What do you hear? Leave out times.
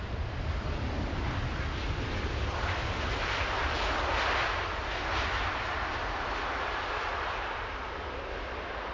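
Jet airliner on final approach passing close overhead to land.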